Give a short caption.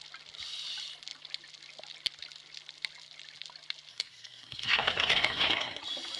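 Underwater scuba breathing.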